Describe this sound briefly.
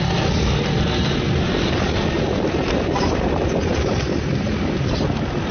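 Honda Astrea Grand underbone motorcycle's small single-cylinder four-stroke engine running at a steady cruising pace while riding, mixed with wind and road noise.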